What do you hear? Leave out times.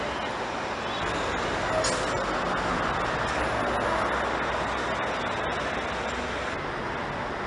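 Steady city street traffic noise, an even low rumble with a few faint clicks.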